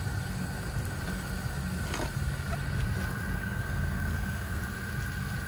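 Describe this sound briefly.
Outdoor shower spraying steadily over a low fluttering rumble, with a couple of faint clicks.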